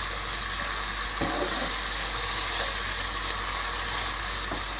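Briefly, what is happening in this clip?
Onions and peas with tomato paste sizzling in oil in a frying pan, with a steady hiss. A wooden spatula stirs through them, giving a few sharp knocks and scrapes against the pan.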